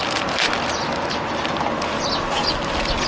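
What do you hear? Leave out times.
Plastic film wrapper of a convenience-store onigiri crinkling and tearing as it is peeled off by hand, with a few sharp crackles, over a steady background hiss.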